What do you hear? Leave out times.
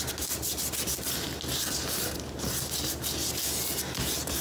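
Hands rubbing and pressing over a folded sheet of paper on a stone countertop: a faint papery swishing in short, irregular strokes. The rubbing presses the wet paint inside the fold so that it prints onto both halves.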